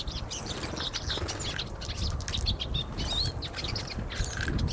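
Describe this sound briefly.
Small songbirds at a seed feeder, chirping and calling in a busy mix of short, high notes. Wings flutter now and then.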